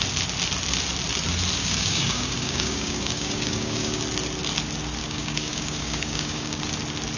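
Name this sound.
frying food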